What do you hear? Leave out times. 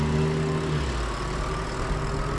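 Riding a Lyric Graffiti fat-tire e-bike: a steady rumble of wind and tyre noise with a faint electric motor whine that slowly rises and falls in pitch as the speed changes.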